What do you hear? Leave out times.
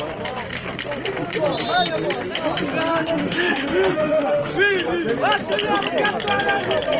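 Distant shouting voices of football players and onlookers calling across an open pitch.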